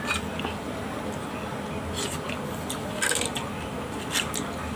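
Boiled scallop shells clicking as they are handled while eating: a handful of sharp, separate clicks, the loudest about three seconds in.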